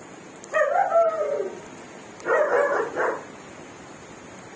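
Two animal calls: a longer one about half a second in that falls in pitch, and a shorter, choppier one near two and a half seconds in.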